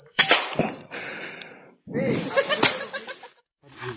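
Scoped air rifle firing: a sharp crack about half a second in, followed shortly by a dull thump, then a second sharp crack near three seconds.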